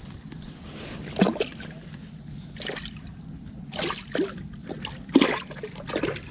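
A peacock bass splashing at the water's surface while held in a lip grip during its release: several short splashes, roughly one a second.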